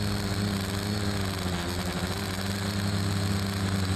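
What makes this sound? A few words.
drone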